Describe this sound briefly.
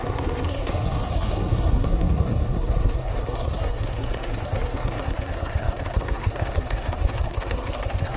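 Ural Tourist sidecar motorcycle's flat-twin engine running steadily as the bike rides slowly over rough grassy ground.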